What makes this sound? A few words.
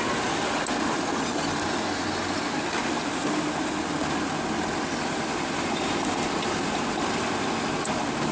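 car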